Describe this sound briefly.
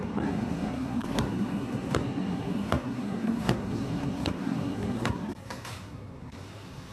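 Steady hum of kitchen ventilation.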